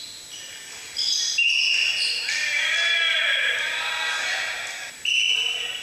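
Indoor volleyball rally: a few sharp hits and squeaks on the court, and players shouting in the middle of it, echoing around the hall.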